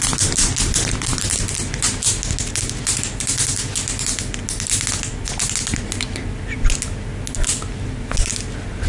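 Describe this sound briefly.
Rapid, crisp ASMR trigger sounds very close to the microphone.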